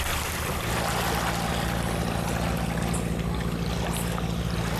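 A boat's engine running at a steady low drone, with a hiss of wind and water over it.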